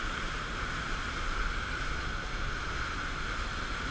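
Whitewater pouring over a waterfall into the pool below: a steady rushing noise.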